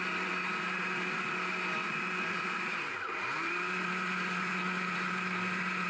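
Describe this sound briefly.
Carving chainsaw running at high speed while the nose of its bar trims the edges of a small wooden heart.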